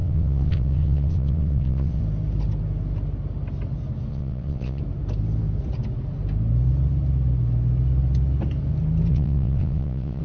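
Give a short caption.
Chevrolet Silverado 2500HD's 6.0-litre gas V8 heard from inside the cab, its pitch rising and falling several times as the truck moves back and forth plowing snow. Scattered light ticks throughout.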